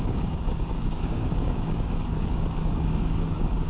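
BMW S1000XR's 999cc inline-four engine droning steadily while cruising at about 72 mph on cruise control, mixed with wind rush and tyre roar from the motorway.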